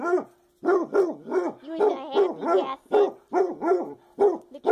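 Basset hound giving a rapid string of short yelping barks, about three a second, with a brief break about half a second in: an excited greeting.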